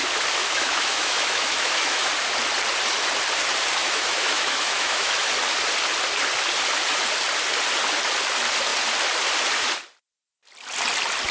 Soundscapes > Nature
water-in-stream-16801
relaxing water flowing through a stream
liquid, relaxing, water